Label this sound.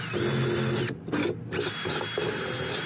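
drill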